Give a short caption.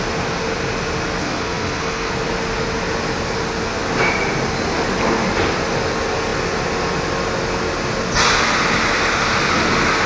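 Automatic gluing machine running with a steady mechanical hum and a faint steady tone.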